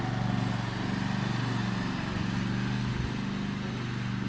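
Riding lawn mower's engine running steadily as it drives across the lawn. Its pitch wavers a little midway, and it grows slightly fainter toward the end as it moves away.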